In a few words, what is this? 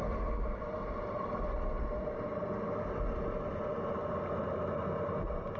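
underwater noise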